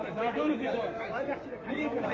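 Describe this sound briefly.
Several men talking over one another in Arabic: overlapping chatter in a room.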